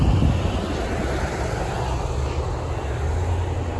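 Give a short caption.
Road traffic on a busy multi-lane street.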